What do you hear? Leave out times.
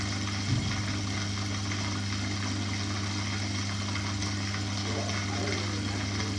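Aquarium pump humming steadily, with a faint water-bubbling hiss over it.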